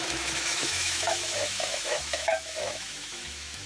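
Canned coconut milk poured into a hot frying pan of fried onions, sizzling loudly as it hits the hot oil, then settling down near the end. A few knocks about halfway, the sharpest one the loudest.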